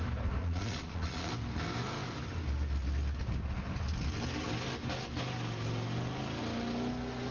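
Mud-bogging pickup truck's engine revving hard under load as it churns through a mud pit; the engine note grows louder and climbs in pitch over the last few seconds.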